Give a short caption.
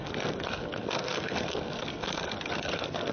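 Specialized Stumpjumper mountain bike rolling over a dirt singletrack, heard through its frame: a continuous clatter of small knocks, ticks and rattles, with tyre noise on the dirt.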